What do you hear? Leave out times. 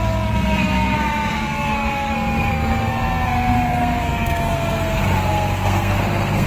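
Ten-wheel dump truck driving off with its diesel engine rumbling low.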